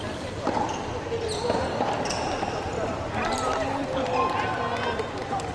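Rackets striking the ball in a rally, two sharp knocks about a second and a half apart, among players' calls and voices echoing in a large sports hall.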